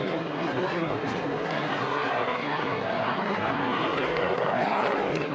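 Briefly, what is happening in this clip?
Eurofighter Typhoon's twin EJ200 turbofan jet engines, a loud steady roar as the fighter flies past overhead, with a slow rising and falling sweep in tone as it passes.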